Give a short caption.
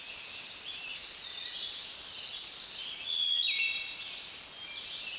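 Field ambience through a trail camera's microphone: a steady high-pitched whine with scattered short chirps and calls, like insects and birds.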